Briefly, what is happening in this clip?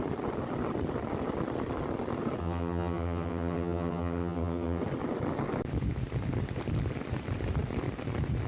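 Heavy rain pouring onto a flooded rice-field pool, a dense steady hiss.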